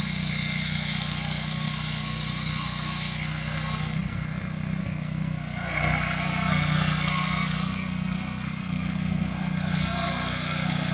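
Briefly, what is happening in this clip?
Power weeder's Honda GX200 single-cylinder petrol engine running at a steady speed while the machine tills.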